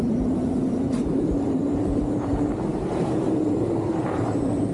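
Loud rush of wind over the microphone of a speed rider flying fast and low above a snow slope under a small paraglider wing, with a steady low hum that slowly rises in pitch.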